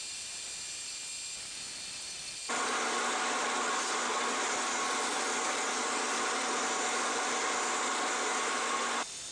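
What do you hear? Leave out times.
Drill press running and boring holes through a wooden clamp jaw: a steady hissing whir.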